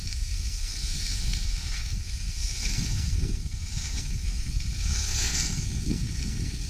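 Wind buffeting the action camera's microphone as a low rumble while skiing downhill, with skis hissing over the snow; the hiss swells louder around three and five seconds in, as on turns.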